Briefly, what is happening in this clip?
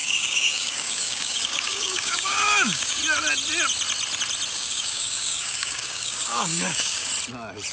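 Small electric motors and gear drivetrains of 1/24-scale RC crawlers whining under load, starting and stopping in long spells as the throttle is worked. The gearing sounds crunchy and ratcheting, which the owners take for damaged gears.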